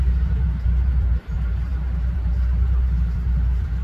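A steady low rumble, dropping out briefly about one and a half seconds in.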